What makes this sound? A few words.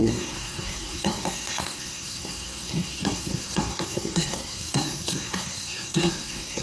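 spoon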